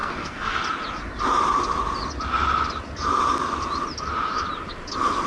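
Hard breathing close to the microphone, about one breath a second, stronger and weaker breaths taking turns, each with a faint whistle, as the angler strains to play a hooked fish.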